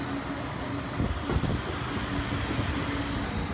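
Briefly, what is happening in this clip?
Bombardier Flexity 2 light-rail tram pulling into a platform. Its electric drive whine falls slowly in pitch as it brakes, over a steady low hum, and the tram grows louder as it approaches.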